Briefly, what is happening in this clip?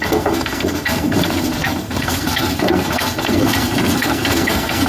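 Small stationary engine of a coconut-husk shredder being hand-cranked and started.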